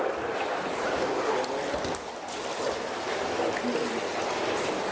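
Water sloshing and trickling as a large kohaku koi is tipped out of a plastic bag into a shallow plastic tub of water. There is a steady wash of moving water throughout.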